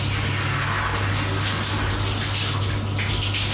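Handheld shower head spraying water onto a dog's wet coat in a shower stall; the hiss of the spray turns patchy and uneven after about a second and a half. A steady low hum runs underneath.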